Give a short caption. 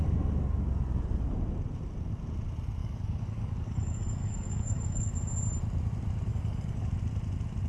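Motorcycle engine running while riding, with wind noise on the microphone.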